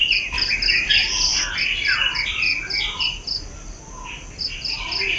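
Nature ambience: a high insect-like chirp pulsing about four times a second, with scattered bird chirps. The pulsing pauses for about a second roughly two-thirds of the way through, then resumes.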